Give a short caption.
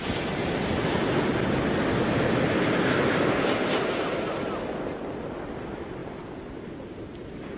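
Ocean surf on a beach: waves breaking and washing up the sand.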